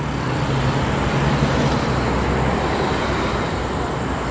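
Steady rumble of distant traffic, with a low hum underneath during the first couple of seconds.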